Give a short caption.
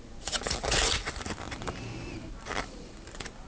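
Folded paper instruction leaflet being handled and leafed through.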